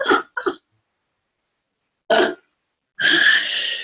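A person's laughter heard over a video call, trailing off in a few short bursts, then one short vocal burst a little past halfway and a breathy sound near the end, with dead silence between.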